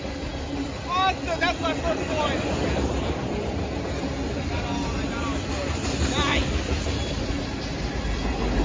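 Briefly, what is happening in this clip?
Freight cars of a long Union Pacific train rolling past close by: a steady rumble of steel wheels on rail, with short high squeals from the wheels now and then.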